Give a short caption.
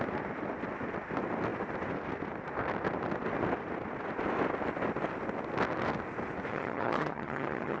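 Steady wind noise on a helmet-mounted camera's microphone from riding at speed in a road-cycling pack, broken by many small knocks and rattles.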